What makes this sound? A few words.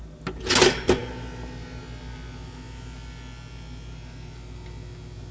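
sizzling food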